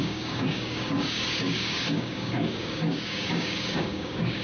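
Steam locomotive chuffing slowly, about two beats a second, with steam hissing in surges.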